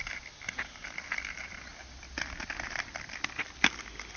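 Inline skate wheels rolling over a rough paved path with a low rumble, broken by irregular sharp clicks and knocks, the loudest a little before the end.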